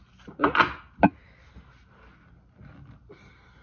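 A single sharp knock about a second in, just after a spoken "oops", as a tarot card is drawn. Faint rustling of cards being handled follows near the end.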